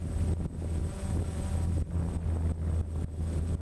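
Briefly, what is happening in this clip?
DJI Phantom quadcopter's motors and propellers droning, heard close up through the GoPro mounted on the drone, the pitch shifting as the motors change speed.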